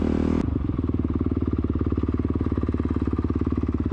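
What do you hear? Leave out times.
Dirt bike engine running under way.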